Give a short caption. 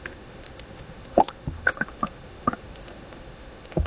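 Muffled underwater sound picked up by an action camera in its waterproof housing: a steady low hiss with scattered sharp clicks and knocks.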